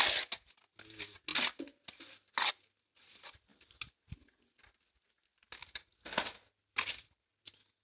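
Irregular short scraping and scuffing sounds, about a dozen separate scrapes with quiet gaps between them.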